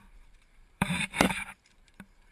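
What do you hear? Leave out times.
A climber moving on a rock face.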